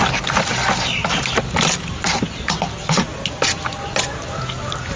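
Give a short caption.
A metal spoon stirring thick flour batter over chicken breasts in a stainless steel mixing bowl, clinking and knocking against the bowl many times at an uneven pace.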